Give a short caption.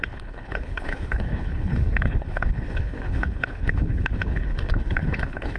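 Mountain bike riding fast down a dirt singletrack: a steady rush of wind and tyre rumble on the microphone, with frequent clicks and rattles from the bike over bumps.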